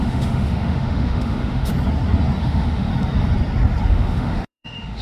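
Wind buffeting an outdoor microphone: a rough, fluctuating low rumble. It cuts off abruptly about four and a half seconds in and is followed by a quieter outdoor background.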